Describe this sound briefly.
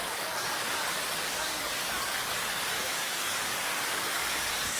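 River rapids: fast water rushing and churning over rocks in a steady, loud roar.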